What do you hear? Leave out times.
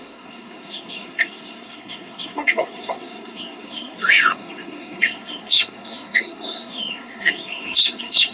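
Oriental magpie-robin (kacer) singing: short phrases of clear whistles and sharp chirped notes, some phrases repeated.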